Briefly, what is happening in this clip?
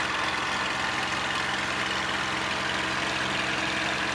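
P-51 Mustang's V-12 engine and propeller droning steadily, heard from inside the cockpit with a loud rush of air over the canopy.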